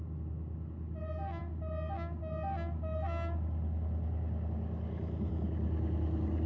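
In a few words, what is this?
freight train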